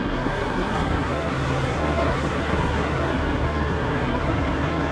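Large wheel loader's diesel engine running steadily: a constant low hum under a broad even noise.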